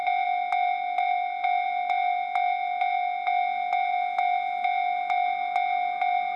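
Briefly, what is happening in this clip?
Railway level-crossing alarm ringing steadily in a fast even rhythm.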